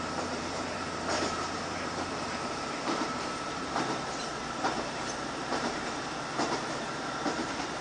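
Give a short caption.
Class 150 Sprinter diesel multiple unit heard from inside the passenger saloon while on the move: a steady diesel engine and running noise.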